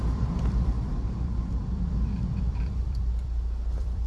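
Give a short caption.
Mazda MX-5's four-cylinder engine and road rumble heard from inside the cabin.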